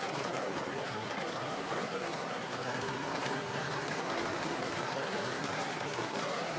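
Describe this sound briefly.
Steady rain falling on a corrugated tin roof: a dense, even patter of drops that holds at one level throughout.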